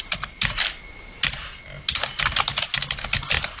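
Typing on a computer keyboard: a run of irregular keystroke clicks, coming faster in the second half.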